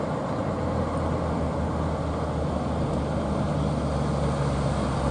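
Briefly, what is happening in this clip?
Heavy vehicles, a bus and a truck, running on a highway with a steady engine and tyre rumble.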